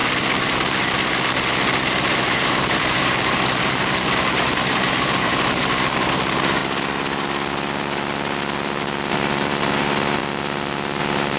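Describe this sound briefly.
Stearman biplane's radial engine and propeller droning steadily in flight, with a heavy rush of wind over the wing-mounted microphone.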